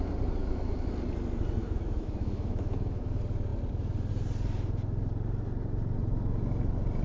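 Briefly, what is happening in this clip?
Bajaj Dominar 400's single-cylinder engine running steadily under way, with a rush of wind and road noise.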